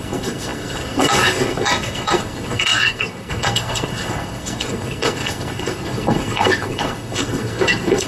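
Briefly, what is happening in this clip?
Light, scattered clinks and taps of cutlery and dishes at a dinner table while people eat, at irregular intervals.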